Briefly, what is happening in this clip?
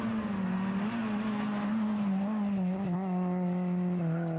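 Historic competition cars' engines at full throttle on a hill-climb, passing close one after another, one of them an Alfa Romeo Alfetta coupé. The revs rise and drop again and again through gear changes.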